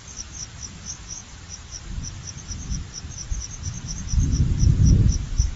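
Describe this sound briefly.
Crickets chirping in a steady, rapid, high-pitched rhythm.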